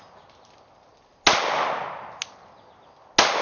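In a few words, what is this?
pistol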